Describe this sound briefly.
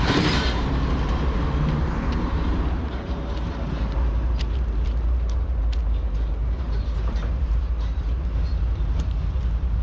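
A Ferromex diesel locomotive rolls past with its engine running low and steady.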